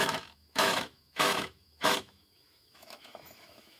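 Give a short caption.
Cordless drill driving long wood screws into treated lumber in bursts.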